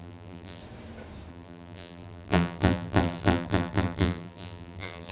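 A quick run of about seven loud knocks, roughly three a second, over a low hum, starting a little way in, with two fainter knocks after them.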